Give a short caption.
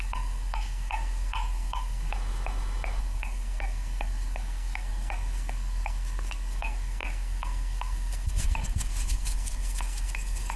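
Close-miked mouth sounds.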